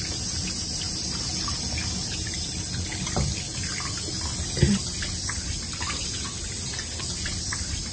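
Water running steadily from a bathroom tap into a sink, with small splashes now and then.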